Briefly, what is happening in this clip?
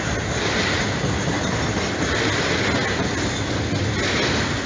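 BNSF intermodal freight train cars rolling past close by.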